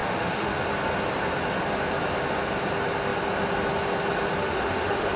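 Steady cockpit noise in a Boeing 737 Classic full flight simulator during a climb: an even rush of sound with a constant hum, the simulator's engine and airflow sound mixed with its cooling air.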